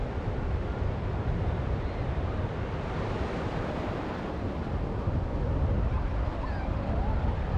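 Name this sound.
surf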